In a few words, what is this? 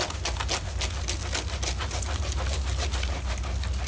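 bath bomb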